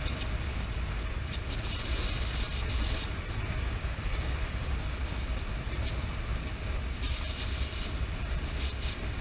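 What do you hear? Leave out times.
Honda CB motorcycle cruising at steady highway speed: a constant low rumble of wind buffeting the microphone over the engine and tyre noise, with no gear changes or revving.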